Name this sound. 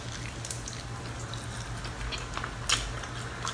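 chewing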